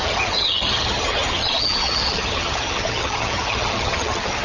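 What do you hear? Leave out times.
Birds chirping in short, scattered calls over a steady rush of running water.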